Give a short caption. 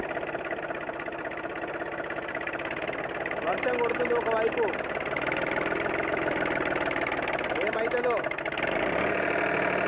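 An engine running steadily throughout.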